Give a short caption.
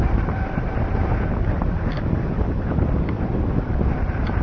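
Steady rush of wind and road noise from a car driving along a paved road, picked up by a camera mounted on its roof, with a few faint ticks scattered through it.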